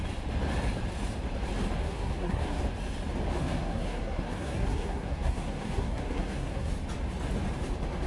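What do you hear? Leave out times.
A freight train's open gondola wagons rolling past at close range, their wheels clattering steadily over the rail joints.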